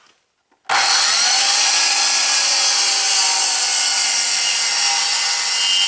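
DeWalt sliding compound mitre saw running and cutting through an oak timber, a steady whine with the rasp of the blade in the wood. It starts suddenly about half a second in.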